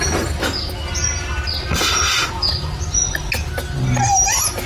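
High-pitched animal squeaks and chirps, with small clicks and one short whining call about four seconds in.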